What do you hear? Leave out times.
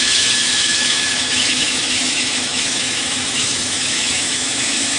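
A PPHD123 CNC plate drilling, punching and marking machine running, its spindle drilling a steel plate: a loud, steady, hissy machine noise.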